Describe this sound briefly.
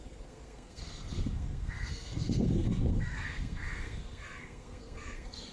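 Crows cawing repeatedly, a string of short harsh calls throughout.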